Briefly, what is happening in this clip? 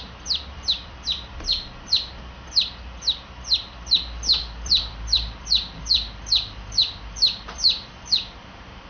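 A baby chick peeping.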